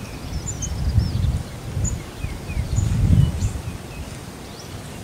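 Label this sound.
bird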